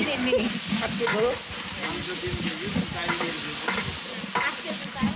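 A long paddle stirring rice-and-lentil khichuri in a large aluminium pot, scraping and knocking against the metal a few times, the loudest knock late on. A steady sizzle from the hot pot runs underneath.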